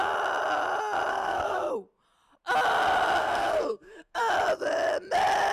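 A woman's extreme-metal scream into a microphone: a hybrid of false-cord and fry technique with a bright tone, a narrowed throat and a little air. It comes in several held phrases of one to two seconds, each dropping in pitch as it ends.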